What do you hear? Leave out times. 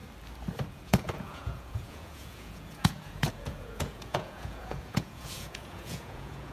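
Hands slapping and pressing a quilted leather-look seat cover onto a car seat: irregular sharp slaps and pats, a dozen or so, with rustling of the material between them.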